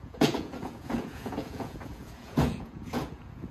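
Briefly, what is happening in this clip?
Plastic feed bin and its lid being handled, with a large plastic container knocking against it: a run of clattering knocks early on.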